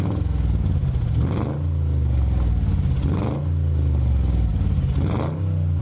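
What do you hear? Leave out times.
Mercedes-Benz SL500 (R230) V8 through an aftermarket HE'ART exhaust, idling.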